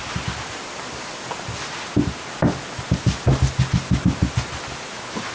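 Handling and scuffling noises as a hand plays with kittens on a blanket: irregular soft taps and knocks, with a sharper thump about two and a half seconds in, followed by a run of quick low thuds.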